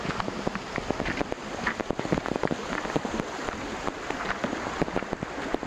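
Dense, loud crackling and rustling close to the microphone: leaves and undergrowth brushing against the handheld camera, with footsteps on the forest trail.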